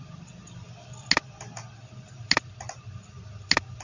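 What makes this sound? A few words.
computer mouse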